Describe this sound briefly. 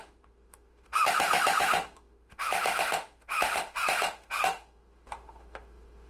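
Nerf Gelfire Mythic gel blaster's electric gearbox cycling as it fires.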